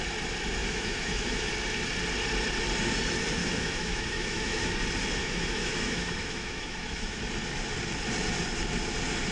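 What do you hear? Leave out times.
Racing kart engine running at speed, heard from an onboard camera as a steady mechanical din with wind hiss, its pitch shifting slightly through the corners.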